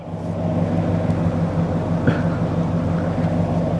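Vehicle engine idling steadily, fading in at the start.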